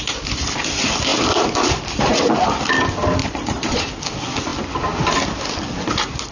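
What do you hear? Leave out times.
Paper package wrapping being torn and crumpled by hand, a dense run of rips, crinkles and rustles.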